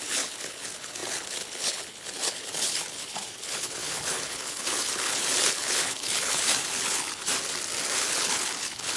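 Tissue paper rustling, then a clear plastic bag crinkling as hands unwrap and lift a plastic-wrapped knit baby garment; the crinkling gets louder near the end.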